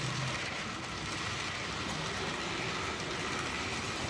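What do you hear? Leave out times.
Model passenger train rolling along the layout track.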